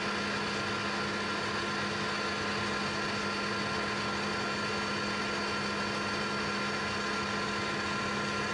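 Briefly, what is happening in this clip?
Steady machine hum with several held tones, unchanging in pitch and loudness throughout.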